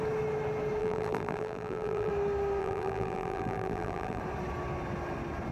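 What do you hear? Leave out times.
Electric traction motor of a Budapest HÉV MX/A suburban train whining under power over the steady rumble of wheels on rail.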